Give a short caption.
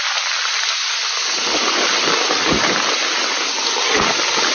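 Heavy downpour of rain.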